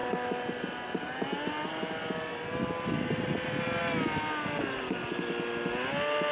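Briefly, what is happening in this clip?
RC model plane's motor and propeller whining overhead, its pitch dipping and rising with the throttle.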